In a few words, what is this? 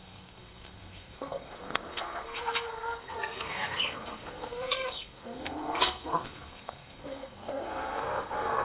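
chicken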